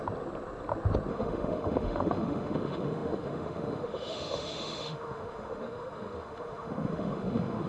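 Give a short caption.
Scuba diver breathing through a regulator underwater.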